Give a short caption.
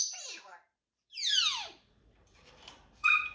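African grey parrot calling: a string of short, high whistles and chirps.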